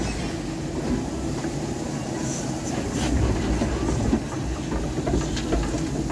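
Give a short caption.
A log flume boat rides the lift hill conveyor with a steady mechanical clatter, over rushing water.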